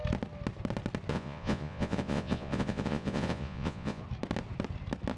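Fireworks going off: a dense, irregular string of sharp pops and cracks, several a second.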